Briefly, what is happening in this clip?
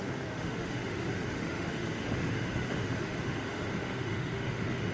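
CNC lathe with its spindle turning the workpiece, a steady machine hum and rumble. The cutting tool is closing in on the part face but not yet cutting.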